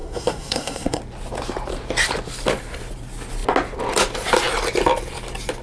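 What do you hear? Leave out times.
Cardboard packaging being handled: inner boxes pressed and shifted and a box flap pulled open, giving irregular rustles, scrapes and sharp clicks.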